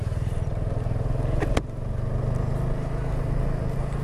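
TVS Apache RTR motorcycle's single-cylinder engine running steadily as the bike is ridden. A sharp double click comes a little under two seconds in, followed by a brief dip in the engine sound.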